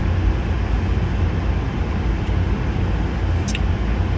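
Steady low rumble of a car's cabin, with a single brief click about three and a half seconds in.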